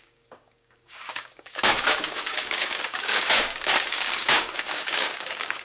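Plastic bag of frozen berries crinkling and crackling loudly as it is handled close up, starting about one and a half seconds in and lasting nearly four seconds.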